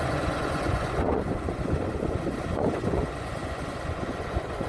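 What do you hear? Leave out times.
Engine of a Morooka MST800 tracked carrier running steadily, with a few sharp knocks.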